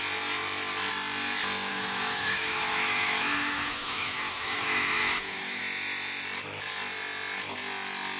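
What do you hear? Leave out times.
Electric bench grinder running, with the wooden handle scales of a full-tang kukri pressed against its abrasive wheel: a loud, continuous grinding of wood being ground down to the shape of the tang. Several short breaks, where the work is lifted off the wheel, leave only the motor's steady hum.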